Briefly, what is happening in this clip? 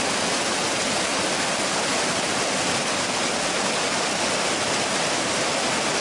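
Water from a spring rushing over rocks and small ledges in white rapids, a steady, even rush of flowing water.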